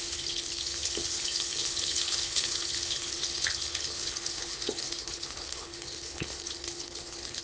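Chopped garlic sizzling and crackling in hot oil in a nonstick pan, stirred now and then with a wooden spatula. The sizzle gradually gets quieter.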